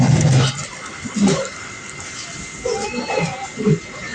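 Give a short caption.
A domestic cat meowing several times.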